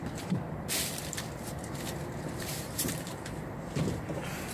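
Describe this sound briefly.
A few short knocks and clicks over a faint steady background.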